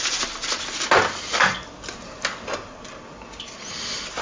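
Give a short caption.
Dry barbecue rub being sprinkled from a paper bag and rubbed by hand onto a rack of raw pork spare ribs in a stainless steel tray.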